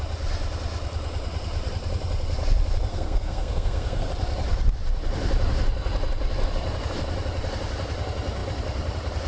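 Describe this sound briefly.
Suzuki SVF650 Gladius's 645 cc V-twin engine running at low revs during slow-speed cone riding, heard through a microphone inside the rider's helmet, its level rising and falling gently. A few short knocks are heard along the way.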